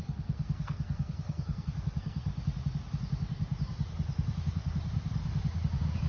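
A vehicle engine idling, with an even, quick low pulse of about ten beats a second.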